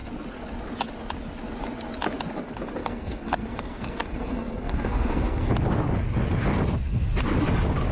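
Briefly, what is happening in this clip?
Mountain bike riding fast down a dirt singletrack. Wind buffets the microphone, the tyres run on dirt, and the bike rattles and knocks over the bumps.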